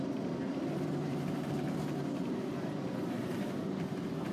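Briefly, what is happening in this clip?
Cabin sound of a 2009 Orion VII NG diesel-electric hybrid city bus under way: a steady drive hum and road noise with a pitched whine from the hybrid drive.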